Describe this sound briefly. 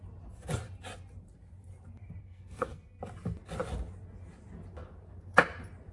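Chef's knife cutting a whole pineapple on a wooden cutting board: rasping strokes as the blade saws through the tough rind, with irregular sharp knocks of the blade against the board.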